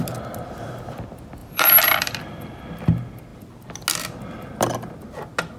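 Metal parts of a Faultless lock cylinder clinking as it is taken apart: one sharp metallic clatter with a brief high ring about two seconds in, then a few lighter clicks.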